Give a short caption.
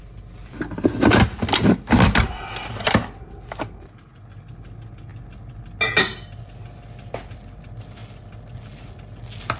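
Utensils stirring in cooking pots, with bursts of knocking and scraping against the pot sides.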